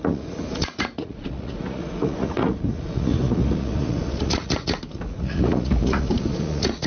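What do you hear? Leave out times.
Pneumatic framing nailer shooting nails into a wood stud wall frame: many sharp shots in irregular groups, mixed with knocks of lumber being handled, over a steady low hum.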